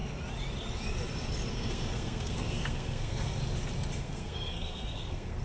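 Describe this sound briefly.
Grackles calling.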